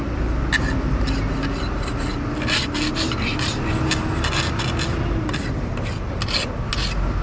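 Long hand file scraping back and forth over a workpiece held on an anvil, in repeated irregular strokes, several a second.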